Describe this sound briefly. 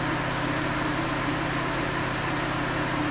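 Wood-Mizer LT15 bandsaw mill sawing through a pine log.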